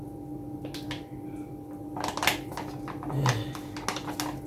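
Soft plastic bag crinkling and rustling in short, scattered crackles as thick fura da nono is squeezed out of it into a glass mug, over a faint steady hum.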